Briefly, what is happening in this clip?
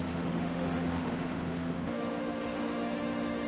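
Log lathe running: a steady machine hum with several held tones over a hiss.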